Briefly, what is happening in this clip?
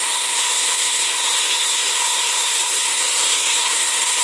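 Parrot AR.Drone quadcopter hovering, its four small electric rotors making a steady high whine.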